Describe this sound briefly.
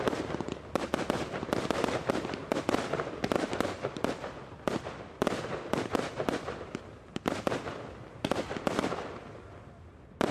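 Professional fireworks display: aerial shells launched from mortars and bursting in rapid succession, a dense run of bangs one after another.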